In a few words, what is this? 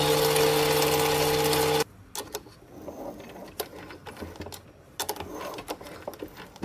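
lathe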